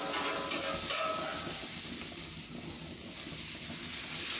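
Butter sizzling and spitting on a hot flat-top iron griddle as a spatula spreads it across the plate, with a steady hiss throughout.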